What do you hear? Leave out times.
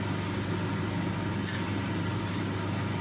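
A steady low hum runs throughout and is the loudest sound, under the faint sizzle of chicken masala sauce simmering in a wok and a metal ladle stirring and scraping through it.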